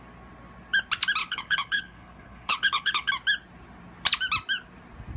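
Squeaky plush dog toy being chewed by a puppy: three quick runs of rapid high squeaks, about eight a second, then a few soft low bumps near the end.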